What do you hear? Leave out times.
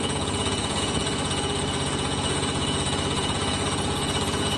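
A machine running steadily and loudly with a fast, even rattling pulse that does not change.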